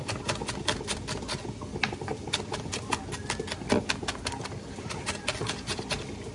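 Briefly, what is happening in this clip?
Kitchen cooking sounds.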